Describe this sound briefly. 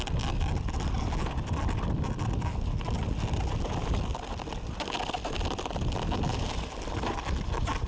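Mountain bike riding fast down a dirt forest trail, heard close up: steady rumble of wind on the microphone and tyres on dirt, with frequent knocks and rattles from the bike over the rough ground.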